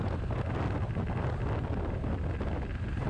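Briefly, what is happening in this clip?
Wind rushing over the microphone of a camera on a moving motorcycle, a loud steady buffeting rumble, with the motorcycle's engine running beneath it.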